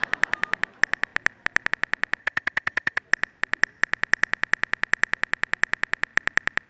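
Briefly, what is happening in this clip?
Smartphone keyboard key clicks as a text message is typed.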